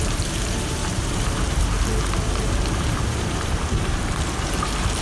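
Masala-coated chicken leg pieces sizzling steadily in hot coconut oil in a frying pan, a dense crackle of small pops just after the pieces go in.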